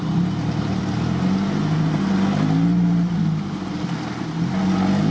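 UAZ Hunter off-roader's engine revving up and down, its pitch rising and falling repeatedly, as it works its way through deep mud and water.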